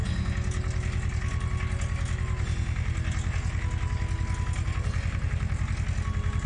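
Ursus C-330M tractor's two-cylinder diesel engine running at a steady speed as the tractor drives across a field: a loud, fast, even low chugging, heard from the driver's seat.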